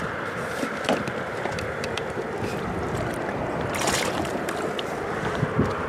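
Small fishing boat on the water: steady water noise around the hull, a sharp knock about half a second in and a short noisy burst around three and a half seconds in.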